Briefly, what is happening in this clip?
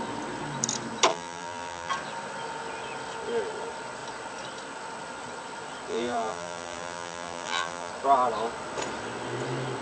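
Scattered sharp metallic clicks and clinks of a socket wrench being worked on a small Tecumseh engine, coming in irregular clusters.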